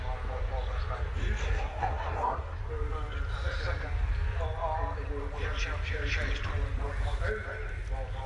Lillingstone Dayrell with Luffield Abbey, UK - british motorcycle grand prix 2013 ...
moto2 fp2 2013 ...